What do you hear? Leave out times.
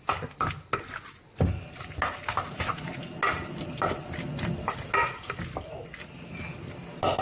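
Chunks of chicken being mixed with spices in a stainless steel bowl, with irregular clinks and knocks against the metal bowl.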